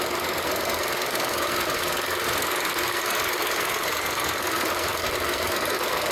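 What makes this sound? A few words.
car engine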